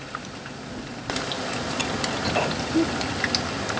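Battered chicken strips deep-frying in hot oil in a deep pot: a steady sizzle full of small crackles and pops, growing louder about a second in.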